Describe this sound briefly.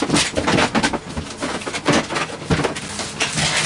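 Sealed plastic bags of LEGO Technic parts crinkling as they are handled and spread on a table, with the loose plastic pieces inside clattering and a series of knocks.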